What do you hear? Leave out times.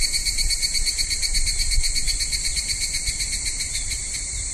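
Insects chirring.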